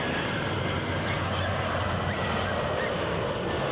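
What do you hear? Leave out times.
A StarFlyer Airbus A320 jet airliner on landing approach passing low overhead.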